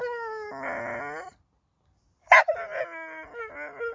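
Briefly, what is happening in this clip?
A Staffordshire bull terrier 'talking': about eight bursts of drawn-out vocalising that slides up and down in pitch, several of them opening with a sharp yip.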